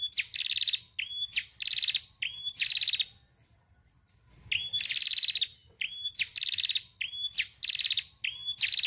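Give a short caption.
Female tailorbird (prenjak) calling.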